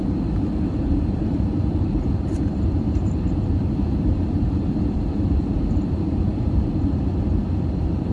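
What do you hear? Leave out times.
Cabin noise of an Airbus A319 landing, heard from a window seat over the wing: a steady low rumble of engines and rushing air.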